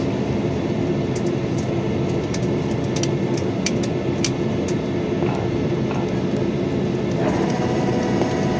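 Cabin noise of a Boeing 737-800 taxiing after landing: the jet engines running at idle over a steady rumble from the wheels rolling on the taxiway, with small rattling clicks. A higher engine whine joins about seven seconds in.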